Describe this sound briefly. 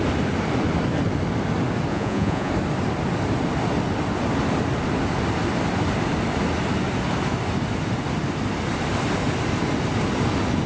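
Ocean surf breaking against a rocky shore: a continuous deep rumble and wash of waves that never lets up.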